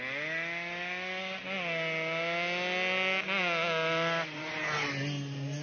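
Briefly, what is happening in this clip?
Yamaha RX-King two-stroke motorcycles racing past at full throttle, the engine pitch climbing and dropping again and again with each gear change.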